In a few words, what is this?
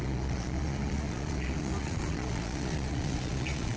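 car engine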